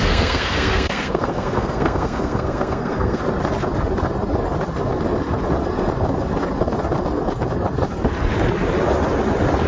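Wind rushing over the microphone on a moving motorbike, with engine and road noise underneath. The higher hiss thins out about half a second in and returns near the end.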